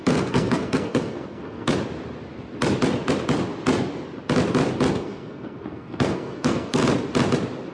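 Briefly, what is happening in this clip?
A fireworks display.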